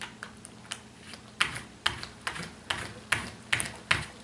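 A series of short plastic clicks as the Bandai Pac-Man spinning top is revved up on its toothed launcher strip. They start faint and become stronger about halfway through, at roughly two clicks a second.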